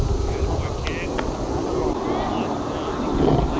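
Steady low outdoor rumble with faint voices in the distance.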